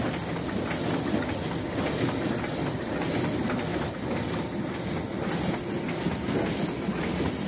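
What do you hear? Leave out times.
Paper cup printing machine running, a steady mechanical noise with a constant patter of small clicks from its moving parts.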